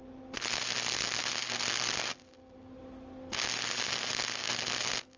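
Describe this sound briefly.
Flux-core wire-feed welder stitch-welding thin sheet steel.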